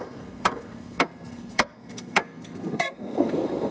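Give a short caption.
Hydraulic rescue tool power unit running steadily while a rescue ram rolls a car's dashboard forward, the metal creaking and popping.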